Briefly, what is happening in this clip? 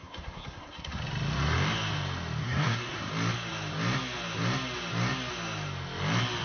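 Honda Verza 150's air-cooled single-cylinder engine idling after a piston replacement.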